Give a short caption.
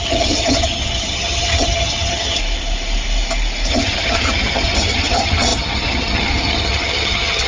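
Espresso machine steam wand.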